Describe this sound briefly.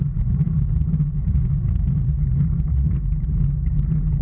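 Steady low rumble of travel along an asphalt road, mostly wind buffeting the microphone along with road noise.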